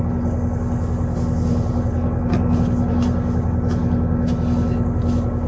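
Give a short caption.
A boat engine running steadily, a constant deep drone with a strong low hum, with a few faint ticks over it.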